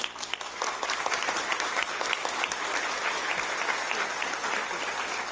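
Audience applauding: many hands clapping in a dense patter that starts just after the beginning and eases off slightly toward the end.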